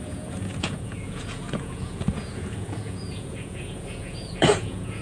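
Small clicks and then one sharp knock near the end as a motorcycle starter relay and its plastic connector are handled, over faint bird chirping.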